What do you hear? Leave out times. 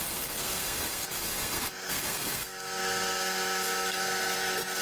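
Plasma cutter cutting through the steel hitch tongue.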